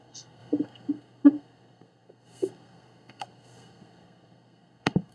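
Scattered light knocks and taps from a hand and pen handling paper on a desk, with a sharper double knock about four and a half seconds in. A low steady hum runs underneath.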